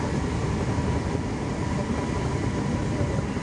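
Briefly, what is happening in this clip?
Alstom NS-16 metro train running at speed, heard from inside the driver's cab: a steady rumble with a faint, even whine over it.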